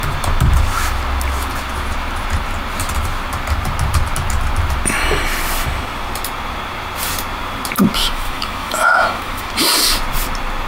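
Scattered faint computer mouse clicks and keyboard key presses. A short breathy sound about nine and a half seconds in is the loudest thing.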